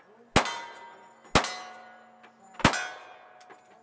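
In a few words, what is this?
gunshots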